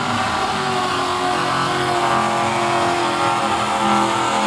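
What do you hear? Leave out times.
Lifted 1990 Ford Ranger mud truck's engine held at high revs through its hood-mounted exhaust stacks as it churns through the mud bog.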